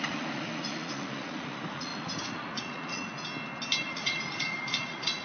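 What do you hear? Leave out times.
DART light-rail train passing a grade crossing, its wheels clicking over the rails as its rumble slowly fades, with the crossing bell ringing in regular strikes.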